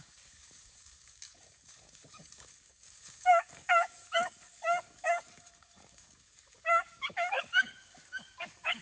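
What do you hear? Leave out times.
Beagles baying as they run a jumped rabbit's scent trail: hounds giving tongue on the track.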